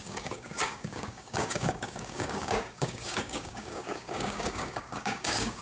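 Hands handling a cardboard box on a wooden table: scattered light taps, scuffs and rustles of cardboard as the box lid is pressed and handled.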